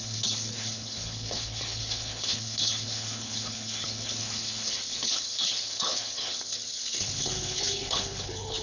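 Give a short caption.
Red curry paste and quail meat frying in hot oil in a wok, sizzling steadily. A metal spatula stirs and scrapes through it, clicking sharply against the pan many times.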